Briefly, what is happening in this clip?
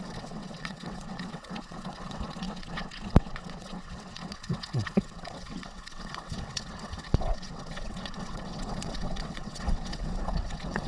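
Underwater sound through a camera housing: a steady rush of water with scattered sharp clicks throughout, and a few low knocks.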